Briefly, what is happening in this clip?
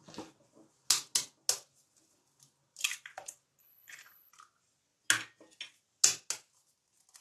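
Eggs being cracked one after another on the rim of a plastic bowl: a series of sharp cracks and taps of eggshell, with shells knocked and set down between them.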